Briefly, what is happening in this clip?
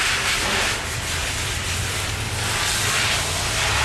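Kitchen tap running into a sink while a basin is rinsed out, with a few knocks of the basin against the sink.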